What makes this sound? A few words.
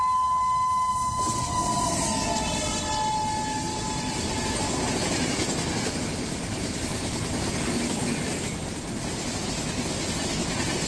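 passing train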